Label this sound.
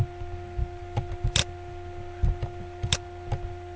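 mouse click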